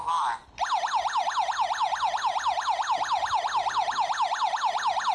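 The built-in siren of a wireless Wi-Fi home security alarm hub is sounding, tripped by its PIR motion sensor on zone 2. It is a loud, fast warbling wail that sweeps up and down about five times a second, starting about half a second in after a few short chirps.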